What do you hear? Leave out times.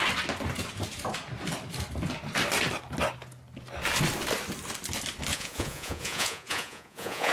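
Paper shopping bags crinkling and ripping as a beagle tears, tramples and noses through them: dense bursts of rustling, with two short lulls.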